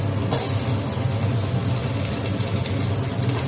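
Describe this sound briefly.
Chopped onion and curry leaves sizzling in hot oil in a steel pot, a steady crackling hiss over a constant low rumble.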